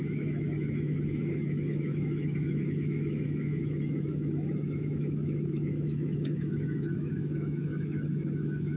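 Jet airliner's engines heard from inside the cabin while taxiing: a steady low drone with a constant hum. A faint high whine runs over it and drops a little in pitch about seven seconds in.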